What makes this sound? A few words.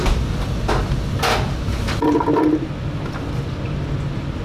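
food handling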